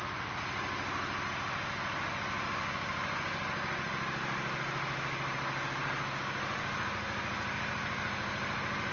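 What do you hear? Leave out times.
Honda Shadow Phantom's 745 cc V-twin engine idling steadily, freshly started.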